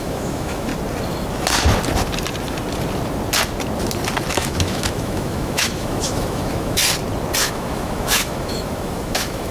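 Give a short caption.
Dry dead wood being broken off a fallen tree by hand, cracking and snapping.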